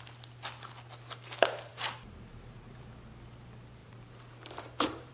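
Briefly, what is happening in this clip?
Clear slime packed with slushie beads being squeezed, pressed and stretched by hand, giving irregular crinkly crackling and popping as the beads shift and the slime tears.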